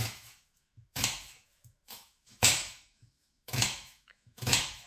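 Kitchen knife chopping through an onion onto a plastic cutting board: about six sharp knocks, roughly one a second, the loudest near the middle.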